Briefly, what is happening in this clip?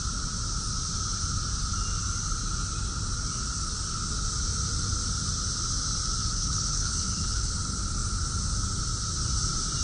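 Brood X periodical cicadas in full chorus: a steady, unbroken drone with a lower whirring layer and a higher hissing layer, over a low rumble.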